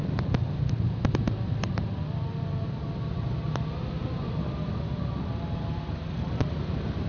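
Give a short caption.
Motorcycles running in slow, dense street traffic, a steady low engine drone.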